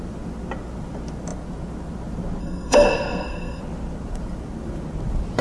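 One sharp metal clank that rings on briefly, about halfway through, with a few faint clicks before it and two lighter knocks near the end: a steel pry bar and fittings striking a centrifugal pump's shaft and frame while the shaft is levered up.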